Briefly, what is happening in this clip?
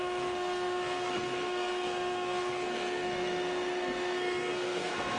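Westinghouse R68 subway car pulling out of a station and running, heard from inside the car: a steady whine of several tones over the running rumble.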